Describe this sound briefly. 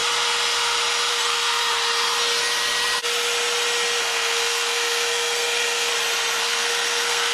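Electric die grinder running at a steady high whine while its flame-shaped carbide burr grinds into the wood of a carved bear's face, rounding out the eyeballs.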